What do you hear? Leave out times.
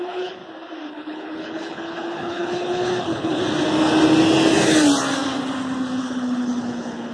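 Honda CBR650F inline-four motorcycle on its stock exhaust, passing by.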